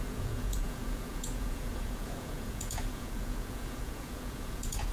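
Computer mouse clicking: four short, sharp clicks at uneven intervals, over a faint low hum.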